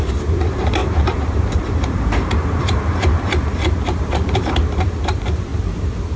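Light, irregular ticks and rustles of a thin paperboard box as a cat noses and pushes its head into it, thickest in the middle of the stretch.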